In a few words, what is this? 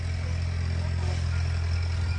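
dump truck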